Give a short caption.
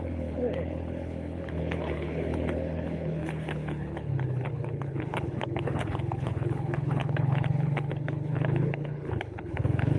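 Yamaha Vega underbone motorcycle's single-cylinder four-stroke engine running under load while ridden on a rough dirt track, its pitch shifting in steps as the throttle and gears change.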